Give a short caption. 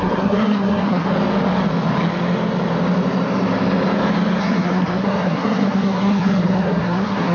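Engines of a pack of banger race cars running together round the track, many motors merging into one loud, steady drone.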